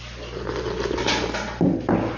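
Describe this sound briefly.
A kitten meowing.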